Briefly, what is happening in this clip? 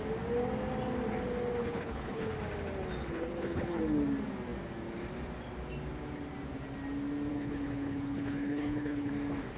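MAN Lion's City CNG articulated bus heard from inside the passenger cabin while moving: a loud whine, which the uploader puts down to a noisy cooling fan, sliding down and back up in pitch several times as the bus changes speed, over steady engine and road rumble.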